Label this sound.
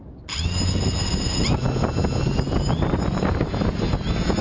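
drone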